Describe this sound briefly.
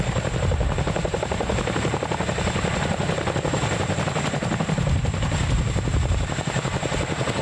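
Boeing CH-47 Chinook tandem-rotor helicopter hovering with a Humvee slung beneath it: the fast beat of its two rotors and the running of its twin turbine engines, loud and steady, with a thin high whine over the top.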